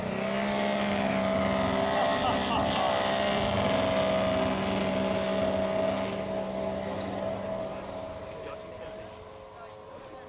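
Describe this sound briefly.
A motor's steady hum passing close by.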